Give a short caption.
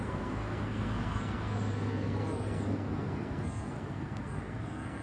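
Steady outdoor background noise of distant road traffic.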